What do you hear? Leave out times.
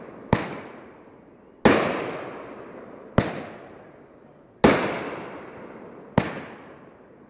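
Pyro Demon 'Heavy Duty' aerial firework going off shot after shot.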